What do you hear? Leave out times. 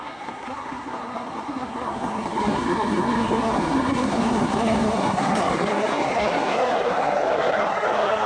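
Steam-hauled train passing at speed: LMS Jubilee Class three-cylinder 4-6-0 locomotive 45699 'Galatea', a Class 47 diesel and a rake of coaches.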